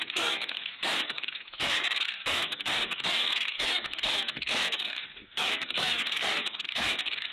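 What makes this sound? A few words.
rifle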